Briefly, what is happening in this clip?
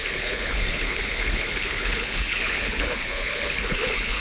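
Electric go-kart motor whining, its pitch sliding up and down with speed, over a steady hiss, heard on board the kart.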